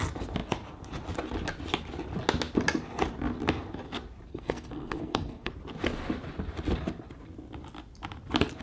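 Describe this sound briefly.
Cardboard packaging being opened and handled by hand.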